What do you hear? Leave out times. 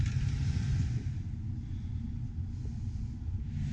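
John Deere S670 combine running while it harvests corn.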